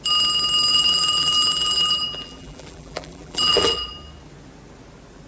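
Wall-mounted telephone's bell ringing: one ring of about two seconds, then a second ring that breaks off almost at once with a clunk as the handset is picked up.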